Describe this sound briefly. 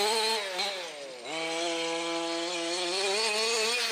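Losi DBXL RC buggy's small two-stroke petrol engine revving hard and changing pitch constantly as the throttle is worked.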